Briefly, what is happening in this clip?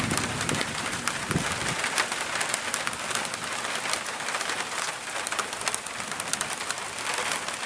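Steady patter of rain during a thunderstorm, with wind.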